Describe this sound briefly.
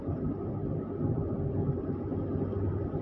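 Steady engine and road rumble heard from inside a moving vehicle, with a faint constant hum over it.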